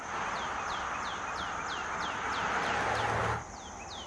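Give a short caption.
Northern cardinal singing.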